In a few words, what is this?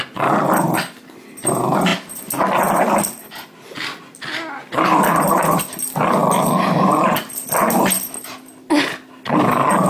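dog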